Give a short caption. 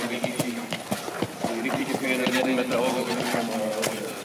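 Voices talking.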